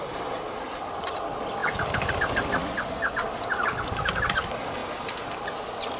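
Helmeted guineafowl calling: a rapid run of short, sharp notes, about six a second, lasting roughly three seconds, with a few fainter high chirps around it.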